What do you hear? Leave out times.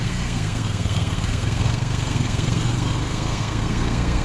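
Motorcycle engine running steadily while riding through traffic.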